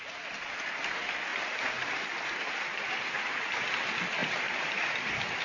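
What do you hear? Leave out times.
Theatre audience applauding.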